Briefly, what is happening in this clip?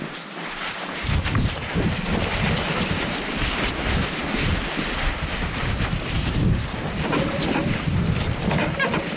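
Mountain-bike disc brakes squealing in a steady, high whistle-like tone while braking on a wet, snowy descent. There are four squeals.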